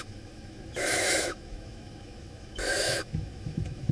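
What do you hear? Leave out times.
Barn owl owlets giving their rasping hiss, the 'snoring' food-begging call of barn owl chicks.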